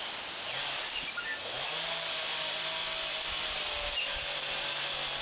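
A distant motor starts up about one and a half seconds in with a short rise in pitch, then runs at a steady, even hum over outdoor background noise.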